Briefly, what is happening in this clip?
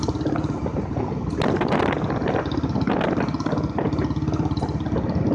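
Royal Enfield Bullet's single-cylinder engine running steadily as the motorcycle rides over a rough dirt track, with rattles from the bumps.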